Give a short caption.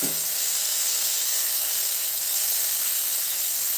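Chopped tomatoes sizzling in hot mustard oil in a wok, just after being tipped in: a steady, loud hiss of steam and frying.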